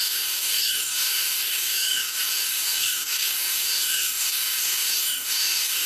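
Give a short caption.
DeWalt router running at full speed: a steady high whine with cutting noise as its half-inch bit routes box-joint slots through a dovetail jig. The pitch dips briefly a few times as the bit takes load.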